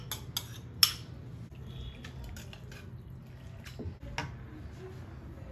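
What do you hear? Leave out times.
Metal spatula clinking and scraping against a wok while stir-frying cabbage.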